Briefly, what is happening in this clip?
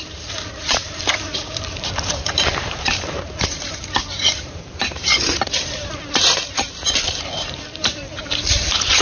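Knife striking a wooden chopping block cut from a tree trunk.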